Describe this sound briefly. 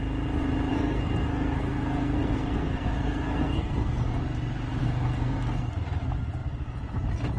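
Royal Enfield Himalayan's single-cylinder engine running steadily under way, with wind noise over the microphone.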